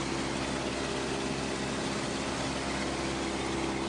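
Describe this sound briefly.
The 180 hp four-cylinder engine and propeller of a Cessna 172 amphibian droning steadily, heard inside the cockpit with air rushing past.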